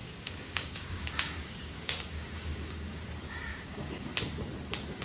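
Cumin and fennel seeds crackling in hot sesame oil in an aluminium kadai: scattered sharp pops at irregular intervals, with a lull in the middle.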